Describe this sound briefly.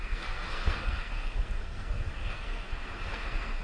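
Wind buffeting the microphone over the gentle wash of small waves at the shoreline, with a few faint splashes.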